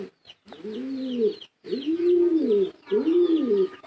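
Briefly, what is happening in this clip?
Rock pigeon cooing.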